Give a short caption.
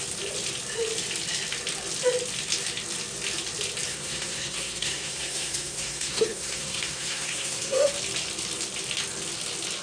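Water running and splashing in a bathtub, with a few brief pitched sounds over it.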